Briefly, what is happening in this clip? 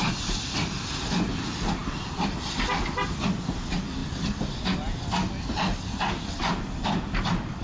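GWR Modified Hall class 4-6-0 No. 6990 Witherslack Hall pulling away with its train.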